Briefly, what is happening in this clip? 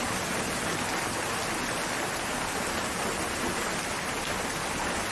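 Steady rain falling, an even hiss with a few sharper single drops now and then.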